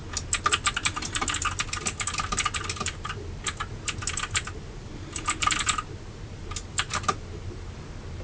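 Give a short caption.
Typing on a computer keyboard.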